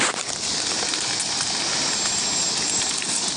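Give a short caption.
Large bonfire of dry scrap wood and furniture burning hard: a steady rushing noise of flames with frequent sharp cracks and pops.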